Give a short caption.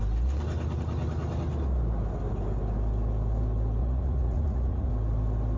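1950 Ford F1's flathead V8 running as the truck drives slowly.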